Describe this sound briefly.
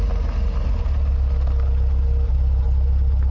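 A loud, steady low electrical hum, mains hum through the stage PA system, with no change in pitch or level.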